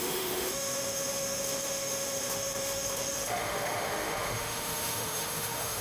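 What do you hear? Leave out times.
A large lathe turning and boring a solid steel billet under flood coolant: the machine's steady running with the cutting tool's steady tones over the spray.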